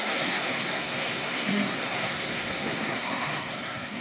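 Steady rush of a waterfall, an even roar of falling water, with a brief faint voice about halfway through.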